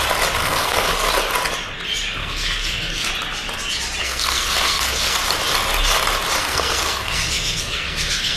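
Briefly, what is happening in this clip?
A roomful of budgerigars chattering and chirping over the rasping, rattling turn of a hand-cranked rotary grater shredding boiled eggs.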